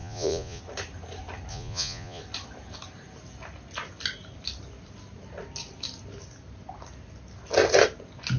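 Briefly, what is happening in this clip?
A person chewing and eating by hand close to the microphone: a scattered run of short wet mouth clicks and smacks.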